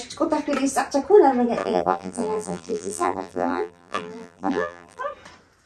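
Speech only: people talking back and forth, in short phrases that thin out toward the end.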